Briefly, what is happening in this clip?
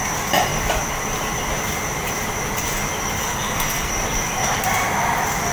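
A steady high-pitched insect drone.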